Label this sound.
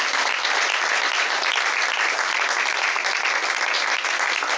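applause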